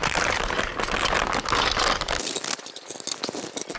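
Clear plastic parts bag crinkling as it is torn open and handled. It is a dense run of crackles for the first two seconds or so, then thins out to a few quieter rustles.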